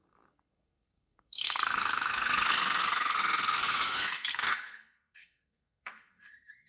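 Rubber balloon emptying through its cut neck. About one and a half seconds in, liquid and air spurt out and the neck gives a loud, rough buzz for about three seconds, followed by a few short sputters.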